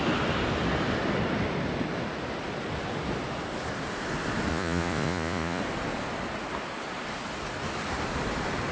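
Small Mediterranean waves breaking and washing up a sandy beach as a steady surf wash that swells and eases, with wind noise on the microphone.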